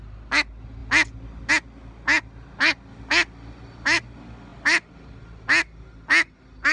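Female domestic duck quacking loudly, about eleven single quacks, each a little under a second apart. A steady low rumble, like wind on the microphone, lies under them.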